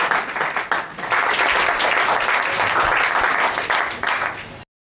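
Audience applauding, a dense run of many hands clapping. It stops abruptly near the end.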